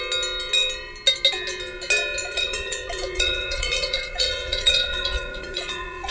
Alm, Kössen, Österreich - grazing cows
listening to the cows grazing on the alpine pasture - with their good sounding cowbells